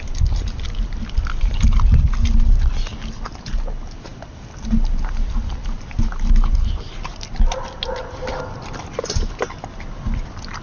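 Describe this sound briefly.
German shepherd mix dog chewing and crunching raw food, with a chicken foot among it, from a steel bowl.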